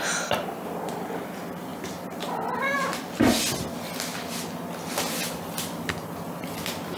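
Domestic cat giving one short attention-seeking meow about two and a half seconds in, followed at once by a single thud as it jumps down from a chair and lands on the wooden floor.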